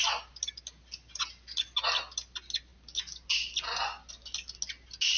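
Stylus tip tapping and scratching across a screen as words are handwritten: a quiet run of irregular small ticks, with a few short scratchy strokes.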